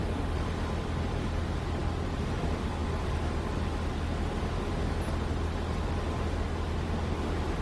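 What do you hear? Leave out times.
Cabin noise of a Cessna 172SP in flight: the four-cylinder Lycoming engine and propeller make a steady low drone, mixed with the rush of air over the airframe, holding level without change.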